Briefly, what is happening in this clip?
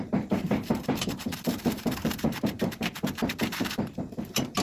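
Hand boring of a tube well.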